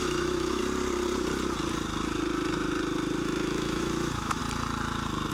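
KTM 350 EXC-F single-cylinder four-stroke dirt bike engine running at steady revs while riding, with wind noise. Near the end the revs drop as the throttle is closed.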